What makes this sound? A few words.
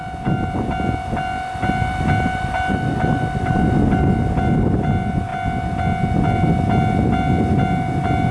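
crossing bell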